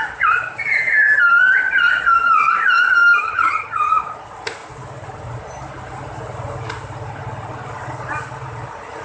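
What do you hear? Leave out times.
Steady rush of river water, broken by three bouts of loud, high-pitched calls that slide down in pitch.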